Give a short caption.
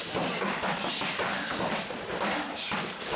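Punches and kicks landing on hand-held kick pads, several pairs striking at once in an irregular run of thuds, with bursts of hissing breath or scuffing between them, echoing off a curved concrete vault.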